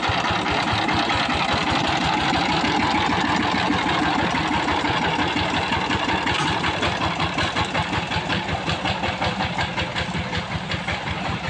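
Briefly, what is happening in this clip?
Single-cylinder diesel engine of a two-wheel power tiller running under way with a rapid, even firing beat.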